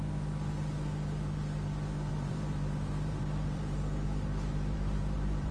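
Steady low hum with an even hiss underneath and no other sound: the background noise of an old analogue video recording.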